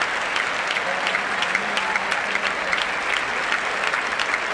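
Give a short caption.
Large stadium crowd applauding in a long, steady ovation for the winner of a tennis match.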